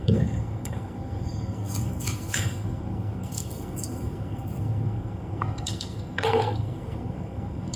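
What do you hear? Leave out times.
Metal blade scraping solder mask off a circuit board's copper pads in quick short strokes, exposing bare copper.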